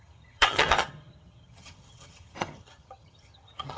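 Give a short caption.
Sharp metal knocks and clanks at the front steering knuckle and tie rod end of a Dodge Ram's steering linkage as it is worked loose.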